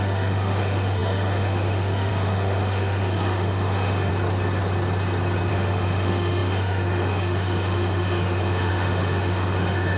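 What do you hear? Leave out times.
Truck-mounted borewell drilling rig running steadily while drilling: a deep, even engine and compressor drone, with the hiss and splatter of compressed air blowing mud and cuttings out of the bore.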